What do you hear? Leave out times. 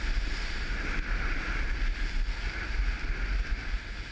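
Wind buffeting a helmet-mounted camera's microphone during a fast ski descent, a steady low rumble over the continuous hiss of skis on snow.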